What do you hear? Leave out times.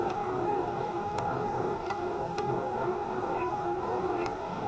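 A steady mechanical drone of several held tones, unchanging in level, with faint scattered clicks over it.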